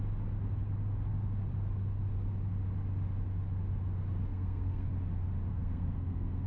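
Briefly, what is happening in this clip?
Straight-piped 2008 Subaru Impreza WRX STi's turbocharged flat-four, breathing through a Tomei Expreme Ti exhaust and a Perrin cold air intake, droning steadily at low revs while driving.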